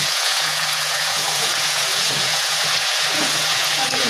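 Chopped vegetables and greens sizzling in oil in a black kadai, stirred and scraped around the pan with a metal spatula.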